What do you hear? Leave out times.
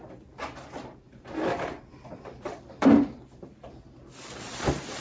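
Groceries being unpacked by hand: plastic shopping bags and packages rustling and being handled.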